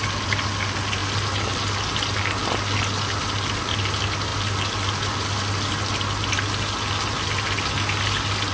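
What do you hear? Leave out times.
Whole fish and onion pieces sizzling and crackling steadily in hot oil in a frying pan, under a steady low hum.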